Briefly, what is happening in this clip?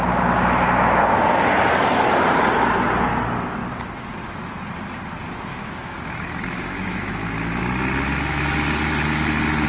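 New Holland T6070 tractor's six-cylinder diesel engine running steadily under load as it pulls a grass harrow.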